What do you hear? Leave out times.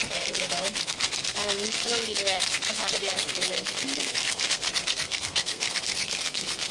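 Ice rattling inside two hand-shaken plastic Freezeez toy ice cream makers: a fast, steady rattle of shakes, with voices chattering behind.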